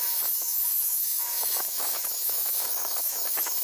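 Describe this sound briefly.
Rotary polisher with a wool pad spinning at about 1500 RPM against car paint, cutting with rubbing compound to remove scratches and swirl marks.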